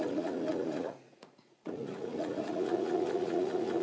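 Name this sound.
sewing machine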